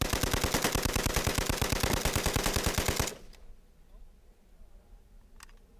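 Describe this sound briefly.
AK-47 rifle in a bump-fire bullpup stock: a single shot.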